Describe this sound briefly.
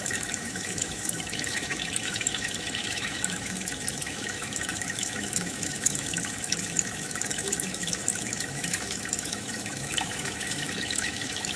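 Aquarium air bubbler and filter running: a steady bubbling and trickling of water, with many small pops of bursting bubbles.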